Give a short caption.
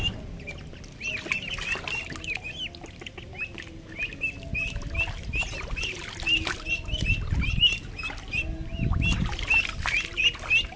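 Ducklings peeping.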